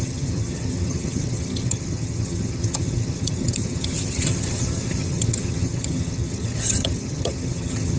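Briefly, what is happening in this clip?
Scattered faint clicks of a metal loom hook against the plastic pegs of a rubber-band loom as bands are lifted over, two of them sharper, over a steady low hum.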